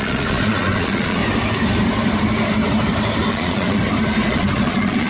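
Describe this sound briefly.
Steady rushing hiss of a high-pressure water jet from a fire-fighting robot's monitor nozzle, over a steady low hum.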